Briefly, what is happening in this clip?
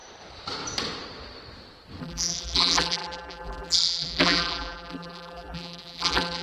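Squash rally.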